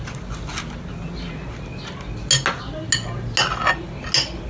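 Metal spoon clinking against a glass dish while scooping seasoned ground taco meat: a quiet stretch, then about six sharp clinks in the second half, the last one the loudest.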